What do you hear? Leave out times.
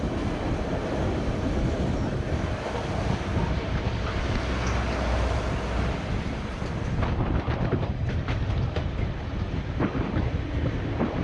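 Narrow-gauge passenger train rolling along, its wheels clicking over the rail joints.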